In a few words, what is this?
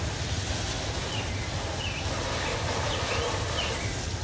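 garden hose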